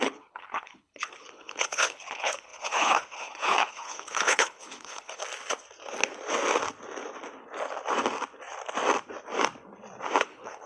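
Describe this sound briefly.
Close-miked crunching and chewing of a frozen buckwheat ice bar dusted with matcha powder.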